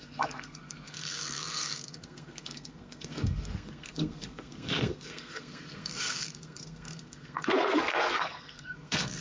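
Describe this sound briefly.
Bursts of splashing water as a hooked rainbow trout thrashes at the surface while it is played to the side of an aluminium boat.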